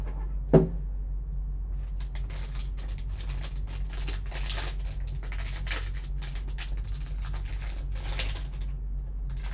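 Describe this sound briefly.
Crinkling and rustling of a foil card-pack wrapper being pulled open and handled.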